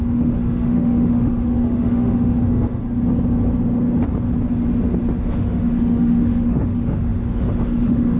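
Jet boat's twin 496-cubic-inch V8 engines running steadily at speed, a constant drone. Wind rushes over the microphone.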